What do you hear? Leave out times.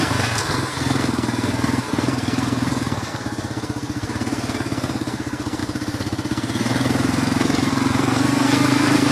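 A small vehicle's engine running as it drives across a field, carrying the microphone.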